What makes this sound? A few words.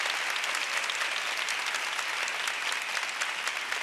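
applause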